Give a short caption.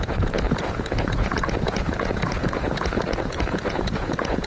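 Ridden horse's hooves clip-clopping in a steady, even rhythm along the road shoulder, heard from the saddle.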